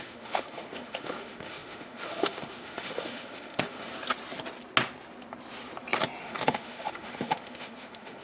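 Cardboard shipping box being pulled open by hand: packing tape peeling and crackling, and cardboard flaps scraping and rustling, with many scattered sharp clicks and crinkles.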